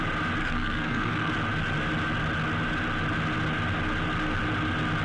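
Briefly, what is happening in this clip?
Honda GL1800 Gold Wing motorcycle cruising at a steady speed: its flat-six engine and the rush of wind and road noise make one loud, unbroken drone, picked up by a camera mounted on the fairing.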